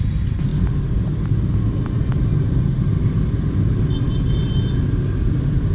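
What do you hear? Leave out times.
Dense rush-hour city traffic heard from inside a car: a steady low rumble of engines and tyres.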